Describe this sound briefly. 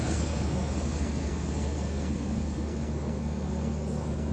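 Fully loaded freight train of cement wagons rolling past, a steady rumble of wheels on rail.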